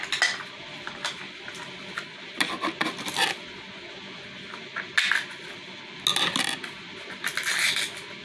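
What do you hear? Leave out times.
Hands opening a Mini Brands plastic capsule and unwrapping the small items inside: repeated short bursts of crinkling, rustling packaging with small clicks of hard plastic.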